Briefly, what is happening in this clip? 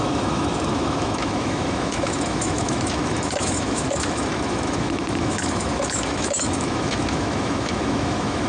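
Cab noise of a pickup truck driving slowly on a rough dirt trail: a steady rumble of engine and tyres on gravel.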